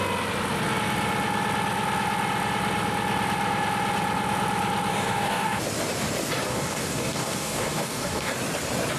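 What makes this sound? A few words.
machinery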